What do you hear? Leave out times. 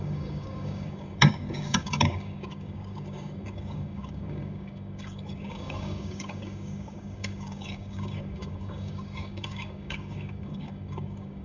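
Metal spoon clinking against a glass bowl while scooping powdery freezer frost.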